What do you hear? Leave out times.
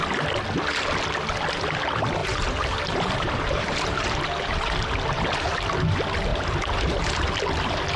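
Double-bladed kayak paddle dipping and pulling through choppy water in alternating strokes, with repeated splashes and water rushing and lapping along the kayak's hull.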